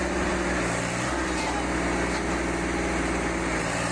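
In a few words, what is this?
tractor engine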